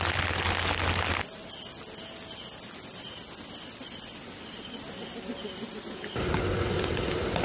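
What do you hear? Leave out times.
Pot on a camp stove cooking, a steady hiss with small scattered pops, over a steady high insect trill.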